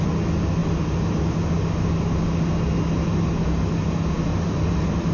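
Steady cockpit drone of a Socata TBM 910's Pratt & Whitney PT6A-66D turboprop engine and propeller in the climb, an even low hum with rumble beneath it.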